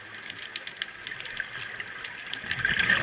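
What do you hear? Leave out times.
Scuba diver breathing through a regulator underwater. Slow breaths.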